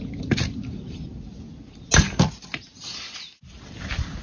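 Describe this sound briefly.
Metal tools clicking and knocking against a motorcycle center stand and its coil return spring during fitting: scattered sharp metallic clicks at irregular intervals over a low rumble of handling.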